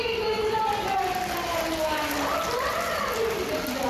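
A parrot held up to a microphone vocalizing in drawn-out, speech-like calls that slide up and down in pitch, with a rising-and-falling call a little past halfway.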